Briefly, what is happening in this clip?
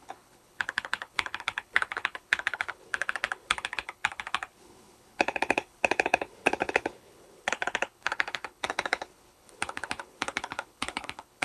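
Typing on an AJAZZ AK966 gasket-mounted mechanical keyboard.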